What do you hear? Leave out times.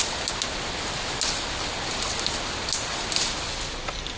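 Scattered sharp clicks and snaps at irregular intervals, about a dozen in all, over a faint steady hiss.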